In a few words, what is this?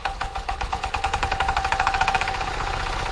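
tractor engine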